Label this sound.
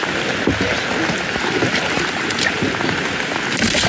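boat paddle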